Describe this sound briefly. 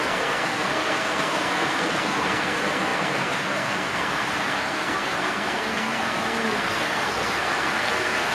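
Model trains running on a layout: a steady rumble and whirr of small electric motors and wheels on the track.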